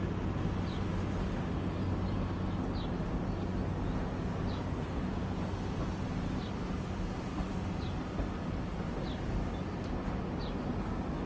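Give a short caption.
BB 75300 diesel locomotive's engine running steadily as it pulls a train of Corail coaches slowly out of the station, with the low rumble of the coaches rolling along the track.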